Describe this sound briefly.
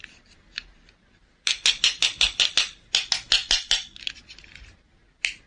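Small plastic dolls and their clip-on dresses being rummaged and handled in a bowl.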